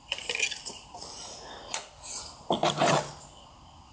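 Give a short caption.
New ignition coils being pushed down into the cylinder head of a VW 2.5-litre five-cylinder engine by hand: scattered sharp plastic clicks as they seat, with short clattering handling noises in between.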